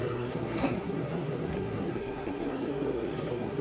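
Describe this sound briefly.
Industrial sewing machine stitching through vinyl sheet: a steady motor hum.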